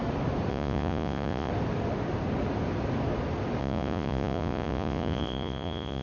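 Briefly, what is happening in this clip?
Fast river current rushing over rocks in a steady, loud wash of water noise. Four short high whistles come through it, and there is one sharp click.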